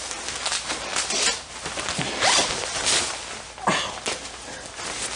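Zipper of a hooded rain jacket being worked by hand: several short zipping strokes with fabric rustle between them, the loudest about halfway through.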